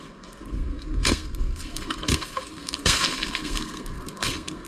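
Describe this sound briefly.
Dry sticks cracking and knocking as they are broken up and handled for firewood.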